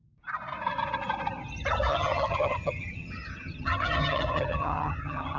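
Tom turkey gobbling: three rattling gobbles in a row, starting about half a second in.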